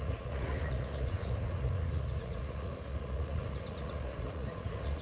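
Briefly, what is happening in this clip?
Insects trilling.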